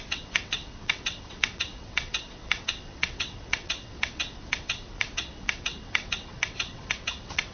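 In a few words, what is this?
exposure timer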